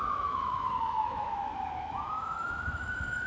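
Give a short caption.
Ambulance siren on a slow wail, three long rise-and-fall cycles.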